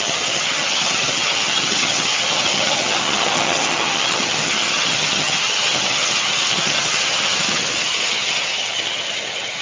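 N-gauge model electric train running past on its track: a steady rushing rattle of wheels on the rails and motor hum. It grows louder as the train comes close and fades as it moves away near the end.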